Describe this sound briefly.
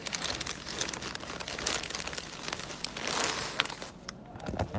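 Thin plastic bag crinkling and rustling as it is handled.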